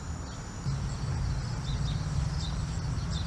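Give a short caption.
Evening chorus of crickets and other insects trilling steadily.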